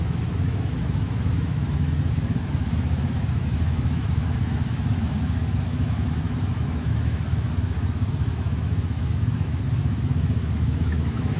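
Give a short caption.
Steady low outdoor rumble.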